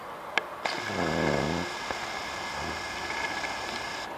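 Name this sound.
camera zoom motor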